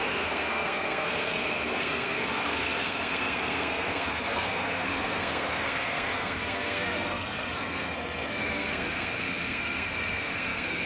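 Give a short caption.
Jet airliner engines at takeoff power, a steady loud rushing noise with faint whines that drift in pitch.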